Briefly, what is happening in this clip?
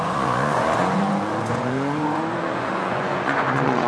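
Sports car engines accelerating hard away, revving up through the gears with a drop in pitch at each upshift.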